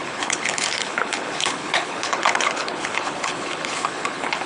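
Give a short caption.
Hard plastic clicks, taps and scrapes from a Kamen Rider Blade toy transformation belt being handled, its red plastic strap taken off and clipped back onto the buckle. Scattered sharp clicks with a few longer scraping rattles, over a faint steady hiss.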